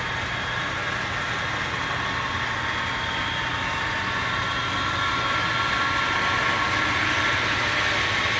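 Model PRR Geep diesel locomotives running past with a steady engine-like drone and faint whine, growing louder as they approach. The sound cuts out for a moment near the end.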